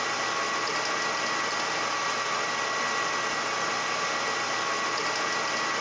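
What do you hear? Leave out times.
Metal lathe running steadily with a whining hum while a reamer in the tailstock drill chuck is fed into the spinning metal workpiece's hole and withdrawn. Faint light ticks come now and then.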